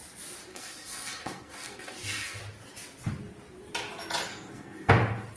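A few scattered knocks and bumps, the loudest a sharp knock about four and a half seconds in.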